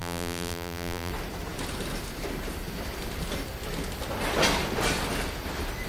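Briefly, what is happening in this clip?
Freight train rolling on the rails, its wheels and cars clattering over a steady low rumble.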